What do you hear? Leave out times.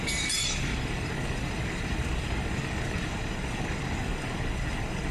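Diesel locomotive hauling a short work train past, with a steady low rumble and wheels clicking over the rail joints, slowly fading as the train moves away.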